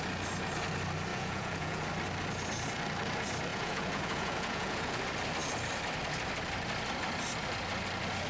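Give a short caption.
Diesel engines of Unimog trial trucks working under load on a steep off-road slope, the revs rising and falling.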